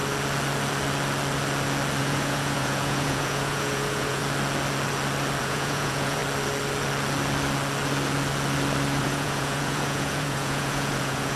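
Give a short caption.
Brushless electric outrunner motor and propeller of a Parkzone Radian RC glider running steadily under power, heard from on board, with a steady hiss of air.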